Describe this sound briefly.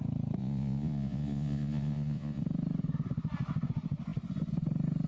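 Small engine running steadily with a low, even hum.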